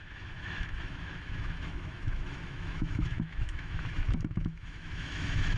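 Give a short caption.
Wind rushing over the microphone of a rider-mounted camera on a fast downhill mountain-bike run, with the low rumble and rattle of the bike's tyres and frame over rough dirt. There are many short knocks from bumps.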